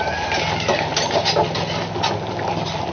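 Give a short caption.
A pot of fish simmering on the stove, bubbling and crackling over a steady low hum, with scattered light clicks and taps.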